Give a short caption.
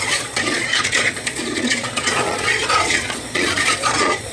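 Liquid poured into an aluminium cooking pot.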